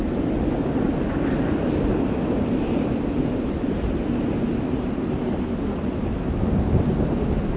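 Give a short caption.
Mixed stormy sea soundscape: steady heavy rain over a deep, continuous rumble of thunder, wind and waves.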